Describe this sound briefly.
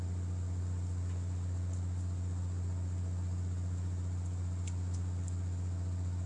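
Fishing boat's engine running at a steady speed: a constant low hum with overtones, unchanging throughout. A few faint ticks sit on top.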